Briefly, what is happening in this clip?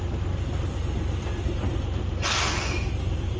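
Small Plymouth gas locomotive with a Chevy 350 V8 engine running steadily as it rolls slowly along the track.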